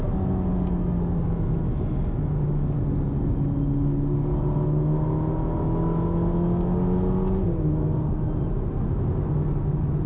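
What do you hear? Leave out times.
Ferrari GTC4Lusso T's 3.9-litre twin-turbocharged V8 pulling through the gears.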